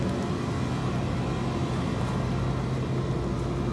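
Steady low hum under a faint, even hiss: background room tone with no distinct events.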